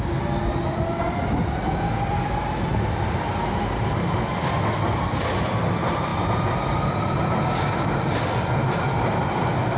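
London Underground Central Line 1992-stock tube train pulling out of the platform and accelerating: a motor whine rises steadily in pitch over the rumble of the wheels, with a few sharp clicks of wheels over rail joints in the second half.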